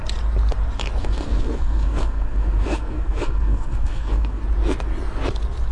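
Close-miked crunching of soft, powdery ice being chewed, a quick irregular series of sharp crunches, with a metal spoon scraping through the ice in the bowl.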